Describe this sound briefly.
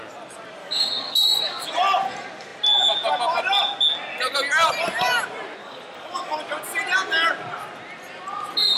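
Hubbub of voices and shouts of encouragement echoing in a large hall during a wrestling tournament, with short high-pitched whistle blasts several times.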